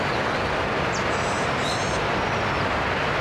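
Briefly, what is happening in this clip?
Senpiro Falls, a tall waterfall heard from across the valley, rushing as a steady, even roar.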